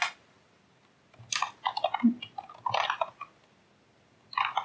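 Computer keyboard being typed on: a single keystroke just after the start, then three short bursts of rapid key clicks as a command is typed and entered.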